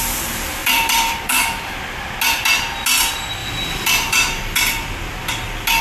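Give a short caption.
Irregular sharp metallic knocks and clinks, about fifteen, some with a short ring, as of tools striking metal.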